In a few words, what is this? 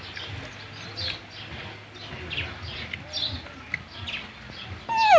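monkey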